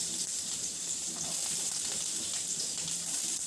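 Freshly added onions sizzling in hot oil in a frying pan: a steady hiss with scattered small crackles and pops.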